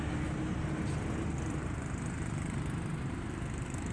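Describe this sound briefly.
Road traffic.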